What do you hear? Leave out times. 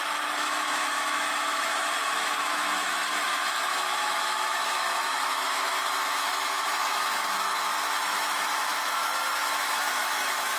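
Benchtop drill press running while its variator pulleys are wound up from low speed toward about 2,700 RPM: a steady motor and belt whine that rises slowly in pitch.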